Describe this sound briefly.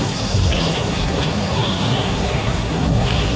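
Wooden canoe paddle strokes through calm river water, with water trickling and dripping off the blade.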